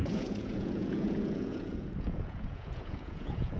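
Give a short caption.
Wind buffeting the microphone on open water aboard a small fishing boat, a dense low rumble.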